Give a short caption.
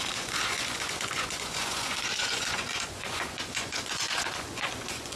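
Clear plastic film and paper strips on a diamond-painting canvas crinkling and rustling as they are handled and smoothed down, in soft irregular bursts with scattered sharp clicks and taps.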